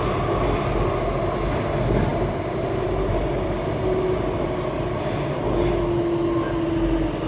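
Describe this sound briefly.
Inside an Alstom C751A metro train running through a tunnel.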